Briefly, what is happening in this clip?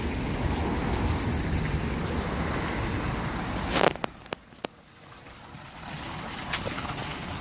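Wind buffeting the phone's microphone outdoors.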